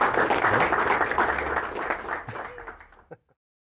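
Audience applauding, the clapping thinning out and then cutting off abruptly just before three and a half seconds in.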